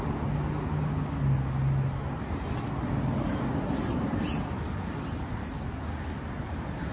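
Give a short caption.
Axial SCX24 1/24-scale micro RC crawler driving over rocks and dry leaves close by: its small electric drivetrain whirs while the tires crackle and scrape on leaves and stone.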